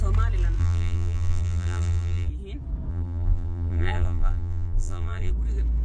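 Steady low rumble of a car heard from inside the cabin, with a woman's voice over it at intervals.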